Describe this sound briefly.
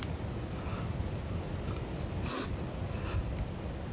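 A steady high chorus of night insects.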